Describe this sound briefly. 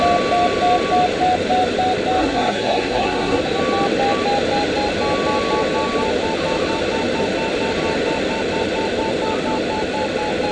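Glider variometer beeping rapidly.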